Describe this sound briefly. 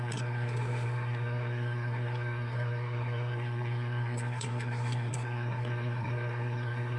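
Metal lathe running steadily with a low motor hum and a thin whine while a 5/16-inch drill bit in the tailstock chuck bores into a Fox shock part, drilling the hole for a 1/8-inch MPT tap.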